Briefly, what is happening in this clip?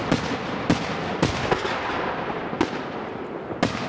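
Aerial firework shells bursting in quick succession.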